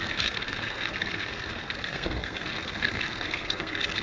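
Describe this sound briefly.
Benelli Huanglong 600 motorcycle's inline-four engine running at a steady pitch while being ridden.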